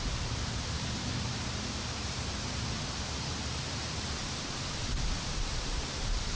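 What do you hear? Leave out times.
Wind blowing across an open field, a steady rushing hiss.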